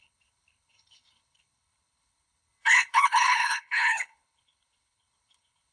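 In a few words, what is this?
rooster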